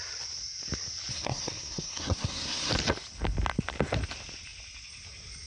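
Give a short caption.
Steady high-pitched drone of forest insects.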